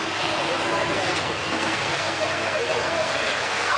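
Indistinct voices of people aboard a tour boat over a steady wash of boat engine and water noise.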